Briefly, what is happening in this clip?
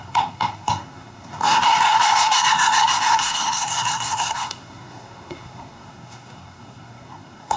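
A valve being hand-lapped into its seat in a 2001 Dodge Neon cylinder head.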